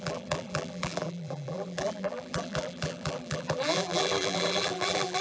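Open-piped motorcycle engine held on its rev limiter, the ignition cutting out in a rapid stutter of about four or five bangs a second. About three and a half seconds in, the revs sweep up to a steady, unbroken high pitch for nearly two seconds, then begin to fall.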